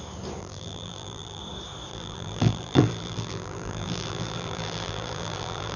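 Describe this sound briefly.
A cricket's steady high trill, broken briefly a couple of times.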